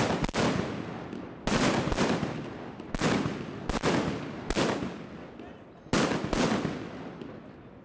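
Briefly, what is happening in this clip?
Firecrackers exploding on the ground one after another.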